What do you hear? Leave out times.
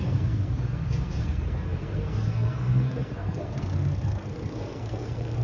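Outdoor street ambience on a pedestrian walkway: passers-by talking indistinctly over a steady low rumble.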